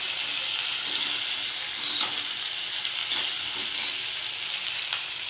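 Cut okra sizzling as it stir-fries in hot oil in a pan, a steady hiss. A perforated metal skimmer spoon turns it, knocking lightly against the pan a few times.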